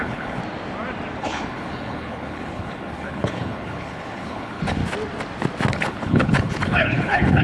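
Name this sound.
voices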